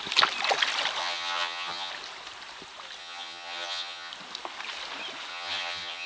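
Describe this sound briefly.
Kayak paddles splashing through fast-running river water, with sharp irregular splashes over a steady rush of current.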